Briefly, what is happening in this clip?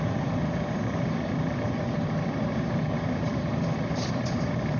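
Steady low mechanical hum.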